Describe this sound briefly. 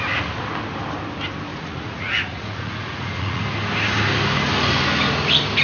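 Short, high bird calls at irregular intervals, over a steady low hum.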